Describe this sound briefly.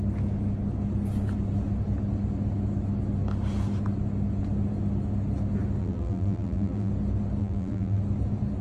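Light taps and clicks of small items being set down and moved on a tabletop, about seven in all.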